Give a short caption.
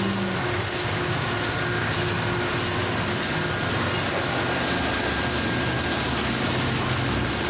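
Automatic tunnel car wash running: rotating wash brushes scrubbing a car amid steady hissing water spray, over a steady motor hum.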